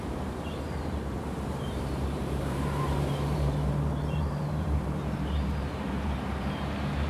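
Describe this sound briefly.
Seafront outdoor ambience: a steady low rumble and wash of noise, with brief high bird chirps scattered through it.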